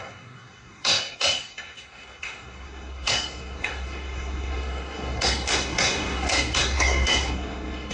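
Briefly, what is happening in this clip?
Chopsticks stirring batter in a stainless steel pot, clicking against the metal sides.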